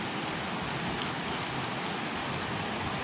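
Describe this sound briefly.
A shallow, stony stream flowing: a steady, even rush of water over stones and sand.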